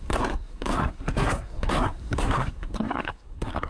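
Footsteps on snow-covered ground, about two steps a second, each step a short scrunch.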